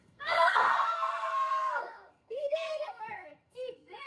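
A sharp crack as a mini hockey stick hits a small ball, right at the start, then a child's long held yell of excitement lasting about two seconds, followed by more excited shouting.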